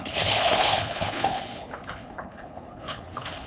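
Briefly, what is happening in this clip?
Rocky pumice and lava-rock substrate rattling and scraping as it is scooped out of a metal mesh strainer with a plastic scoop and poured into a plastic nursery pot. It comes in a few short bursts.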